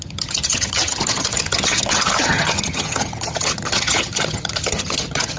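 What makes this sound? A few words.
foil wrapper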